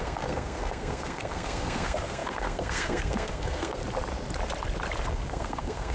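A hooked trout splashing at the surface beside a kayak, in scattered bursts that are busiest about halfway through, over a steady low rumble of wind on the microphone.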